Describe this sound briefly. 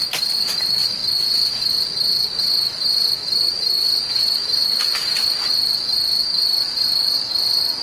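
Insects chirping in a steady, rapidly pulsing high trill without pause.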